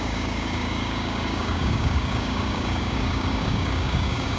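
Motorcycle engine running at road speed, with wind noise over the microphone. The low rumble swells from about two seconds in.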